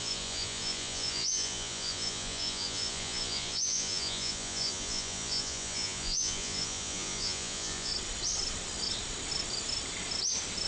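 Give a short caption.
Insect chorus.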